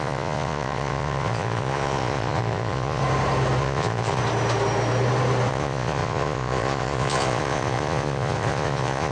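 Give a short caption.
Fire tanker truck's engine running steadily as the truck drives slowly, a continuous low hum.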